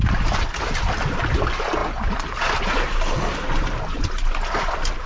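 Sea water sloshing and trickling against a boat's hull, with light clicks and scrapes of metal spoons on plastic plates.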